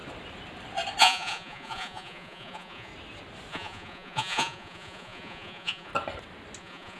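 A few light metallic clinks and knocks of steel cookware and utensils, the loudest about a second in with a short ring, a couple more around four and a half seconds and six seconds.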